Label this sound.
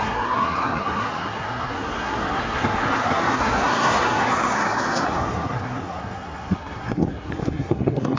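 siren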